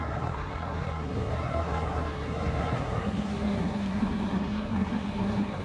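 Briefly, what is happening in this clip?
Piper PA-34 Seneca twin-engine planes taxiing, both piston engines running at low power with a steady propeller-and-engine note of several tones.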